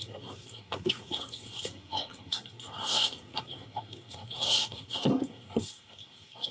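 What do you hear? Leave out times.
Close-miked wet, sticky squelches and smacks of curry and rice being squeezed and mixed by fingers and eaten, an irregular run of short clicks.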